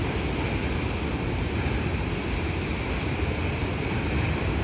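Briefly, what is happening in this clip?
Heavy typhoon swell: large waves breaking and crashing in a continuous low rumble of surf.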